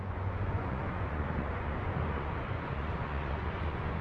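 Steady outdoor background noise with a low rumble, swelling slightly in the first half-second and then holding even.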